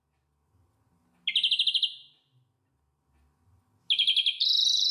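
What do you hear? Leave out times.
European greenfinch singing.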